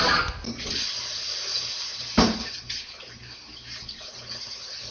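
Kitchen sink tap running while hands are washed under it, with a sharp knock about two seconds in. The end of a rock guitar tune cuts off in the first second.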